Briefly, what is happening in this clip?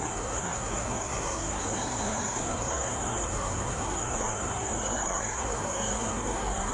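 Steady chorus of tropical insects such as crickets and cicadas, a continuous high-pitched drone at several pitches.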